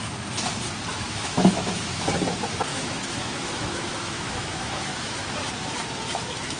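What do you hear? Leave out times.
Green mango being shredded with a julienne peeler, soft scraping strokes as the strands fall into a steel bowl.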